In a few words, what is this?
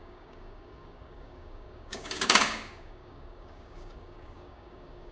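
money counter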